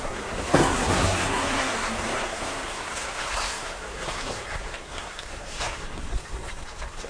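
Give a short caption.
Ocean surf.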